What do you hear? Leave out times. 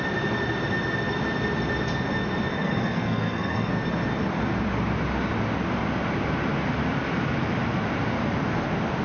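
Kinki Sharyo light rail train arriving and slowing to a stop at the platform.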